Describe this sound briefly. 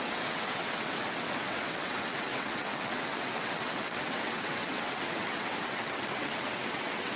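Niagara Falls heard close up at the brink: a steady, even rush of falling water.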